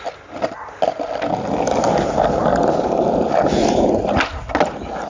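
Skateboard wheels rolling on rough alley asphalt, the rumble building from about a second in. Near the end come a few sharp knocks as the tail is popped for a flip trick and the board clatters back onto the pavement.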